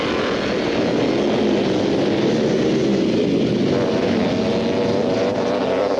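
Engines of a pack of ice-racing motorcycles running at high revs together as they accelerate hard off the start, a dense mix of wavering engine notes.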